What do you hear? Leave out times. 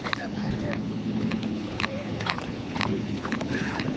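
Wind buffeting the microphone, with crunching steps in dry sand.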